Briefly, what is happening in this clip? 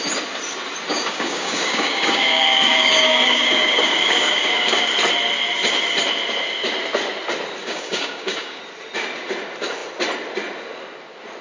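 JR West 227 series electric train passing close by: wheels clicking rhythmically over the rail joints.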